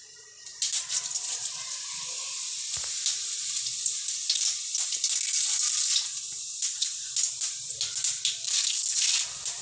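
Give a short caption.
Oil sizzling and crackling in a metal kadai on a gas stove, with many sharp pops. A few clicks come first.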